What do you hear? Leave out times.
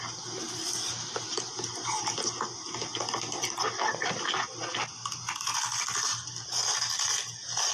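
Close-miked ASMR eating sounds: crunching, chewing and wet mouth smacks, with many small crackling clicks.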